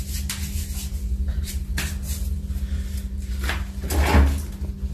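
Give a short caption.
Handling noise from a hand-held camera: scattered clicks and rubs.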